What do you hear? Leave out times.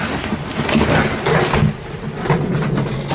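A suitcase being pulled out and handled on a wooden floor.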